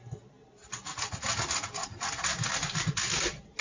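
Kitchen knife sawing through the root end of a celery bunch on a wooden cutting board: a rapid run of crisp crunching strokes, several a second, for a couple of seconds. A single sharp knock comes near the end, as the cut finishes.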